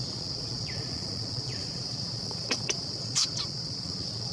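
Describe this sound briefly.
Steady high-pitched insect drone.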